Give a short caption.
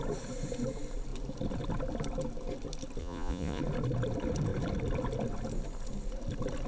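Muffled underwater water noise picked up through a camera's sealed underwater housing.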